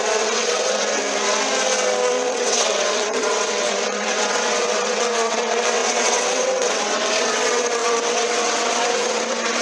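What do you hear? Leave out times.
A field of open-wheel race cars running at speed, many engine notes overlapping and rising and falling in pitch as they accelerate and pass.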